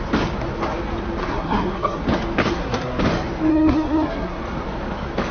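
Narrow-gauge diesel train rolling slowly into a station, its wheels clattering over the rail joints, with a faint steady tone underneath. A short horn toot sounds a little under four seconds in.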